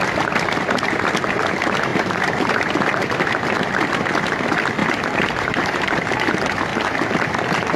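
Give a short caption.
Crowd applauding steadily, a dense patter of many hands clapping with no break.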